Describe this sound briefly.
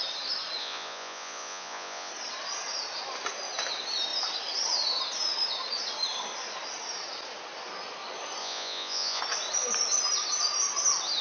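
Many forest birds calling together in a chorus.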